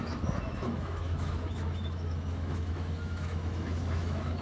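Volvo crawler excavator's diesel engine running with a steady low drone while the boom and arm lower the wide slope-trimming bucket to the ground.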